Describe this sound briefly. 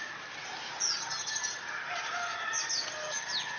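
Farmyard and bird ambience: chickens clucking and a rooster crowing.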